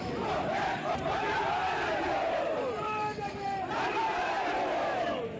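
Crowd of protesters shouting together, many loud voices with long drawn-out calls, cutting off abruptly just before the end.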